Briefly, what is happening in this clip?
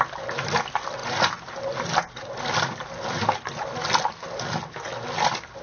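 Brastemp Ative! 11 kg top-load washing machine agitating a load in soapy water with the lid open.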